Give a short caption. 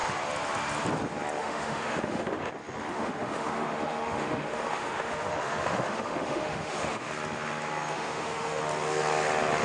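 Single-engine propeller light aircraft running on the airfield: an engine and propeller sound with a stack of steady tones.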